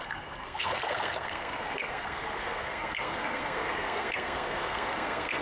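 Steady rush of flowing river water, with a faint short chirp repeating four times, about once every second and a quarter.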